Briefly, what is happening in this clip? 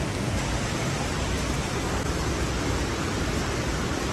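Steady rush of water from a waterfall, an even, unbroken noise.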